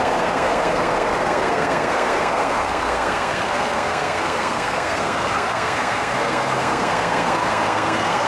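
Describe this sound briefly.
Shallow stream water rushing and splashing over rocks, a steady rush.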